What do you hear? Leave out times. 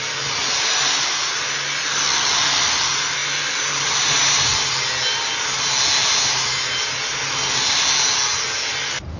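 Angle grinder with an abrasive disc grinding down the weld seams on a welded steel bumper, cleaning up the welds. It comes in several separate stretches that start and stop abruptly.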